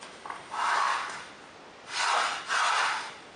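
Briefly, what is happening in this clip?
MDF and plywood jig pieces knocked and slid on an MDF workbench.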